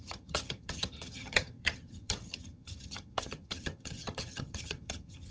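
Tarot cards being shuffled and handled: an irregular run of light, sharp card snaps and flicks, several a second.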